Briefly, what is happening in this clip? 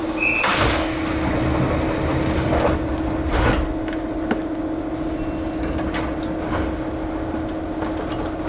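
Kintetsu 1810 series electric train standing at a station, heard from inside the car: a steady hum from the car's equipment. Several sharp knocks from the sliding passenger doors break it.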